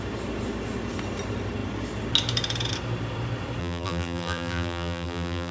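Small hard objects clinking and rattling briefly, a little over one and a half seconds in, with a few lighter clicks after it, over a steady low hum.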